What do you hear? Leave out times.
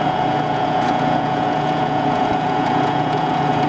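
Milling machine spindle running at speed with a steady whine, a carbide spot drill turning in it as it is brought down to the steel workpiece.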